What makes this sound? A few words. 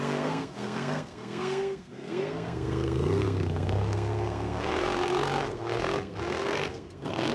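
buggy engine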